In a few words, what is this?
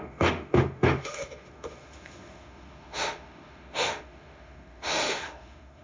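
wooden board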